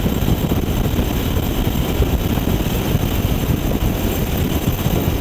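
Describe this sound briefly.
Steady drone of a UH-60 Black Hawk helicopter's rotor and twin turbine engines in flight, heard from inside the cabin, unchanging in level throughout.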